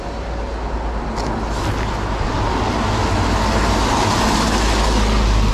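A car passing on a wet road: tyre hiss swells to a peak about four and a half seconds in, then begins to fade, over a steady low rumble.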